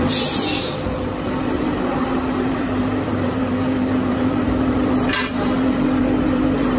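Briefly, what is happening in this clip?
Brake pad slotting and chamfering machine running with a steady motor hum.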